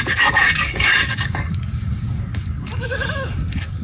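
A metal spatula scraping a bhakri on a clay tava, in a few rough strokes over about the first second. About three seconds in, a short, quavering goat bleat.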